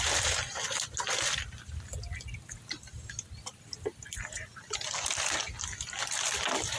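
Fishing net being hauled and picked over by hand: soft crackling and rustling in short bursts, with scattered small clicks in between.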